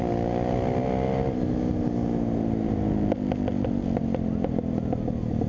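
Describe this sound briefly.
Pit bike's single-cylinder engine revving repeatedly, its pitch climbing on each pull and falling back at each shift or throttle-off, heard from on the bike at riding speed with a steady low rumble of wind underneath.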